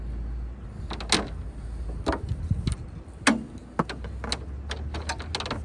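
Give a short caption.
Scattered sharp clicks and knocks of solar-panel cabling being handled and routed on a rooftop panel.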